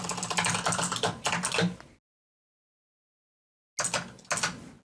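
Typing on a computer keyboard: a quick run of keystrokes for about two seconds, then silence, then two short bursts of keys near the end.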